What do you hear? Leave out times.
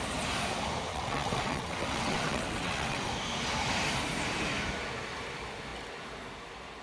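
Class 700 electric multiple unit passing through the station at speed without stopping.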